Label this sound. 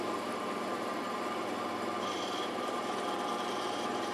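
bandsaw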